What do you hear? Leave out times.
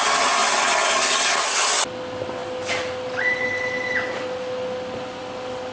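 Langmuir CNC plasma table's torch cutting steel plate.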